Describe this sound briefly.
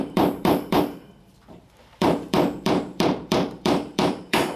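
Hammer driving nail staples through a cattle-panel gate's wire into a particle-board wall, to hang the gate so it still swivels.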